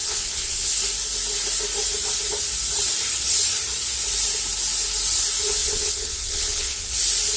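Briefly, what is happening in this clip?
Chopped onion and grated garlic sizzling steadily in hot oil in an aluminium pressure cooker, stirred now and then with a silicone spatula. The onion's own moisture is sputtering in the oil.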